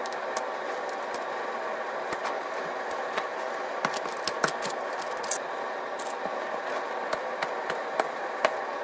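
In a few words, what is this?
scissors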